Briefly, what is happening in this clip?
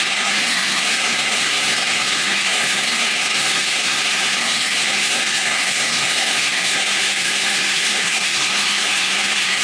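SX-12 rotary tile-and-grout cleaning tool spraying hot water and sucking it back up through its vacuum hose as it moves over ceramic tile: a steady loud hiss of spray and suction with a faint machine hum beneath.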